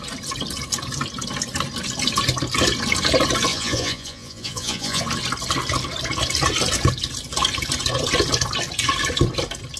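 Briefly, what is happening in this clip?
Kitchen tap running onto bok choy as the leaves are rinsed and rubbed by hand in a stainless steel sink, with splashing and a few knocks against the sink.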